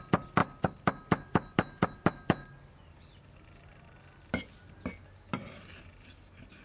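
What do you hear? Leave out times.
Broad-bladed kitchen knife chopping garlic and shallots on a wooden cutting board.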